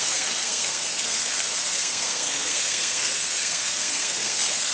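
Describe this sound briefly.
Tiered fountain: water pouring in a curtain off the rim of a stone basin and splashing into the pool below, a steady, unbroken rush.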